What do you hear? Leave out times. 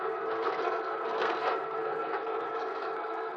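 Tractor engine running steadily.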